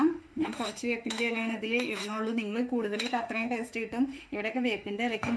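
Steel spoon scraping and clinking against a stainless steel bowl and a plate, with several sharp clinks.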